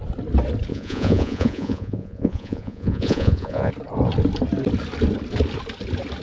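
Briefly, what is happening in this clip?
Water spraying and splashing into a bass boat's livewell from its aerator, mixed with handling noise.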